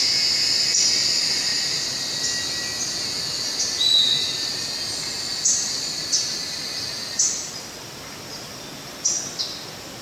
bird's soundscape and wind noise in trees, São Sebastião da Grama - SP, Brasil - bird's soundscape and wind noise in trees
This soundscape archive is supported by Projeto Café Gato-Mourisco – an eco-activism project host by Associação Embaúba and sponsors by our coffee brand that’s goals offer free biodiversity audiovisual content.